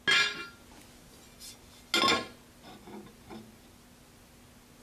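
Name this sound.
steel plate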